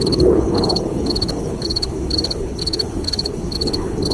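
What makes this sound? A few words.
cricket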